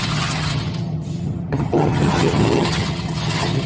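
Dry quick oats pouring out of a cardboard canister into a half-cup measure: a rushing, rustling hiss in two pours, with a light knock about one and a half seconds in.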